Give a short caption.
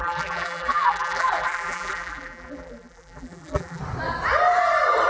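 Volleyball being played in a sports hall: players shout calls, and the ball thuds off hands and the hard floor in bursts, all echoing in the large hall.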